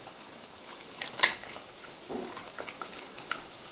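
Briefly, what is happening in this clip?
Pembroke Welsh corgi licking peanut butter off a metal spoon: irregular wet smacks and clicks of tongue and mouth, a few of them louder.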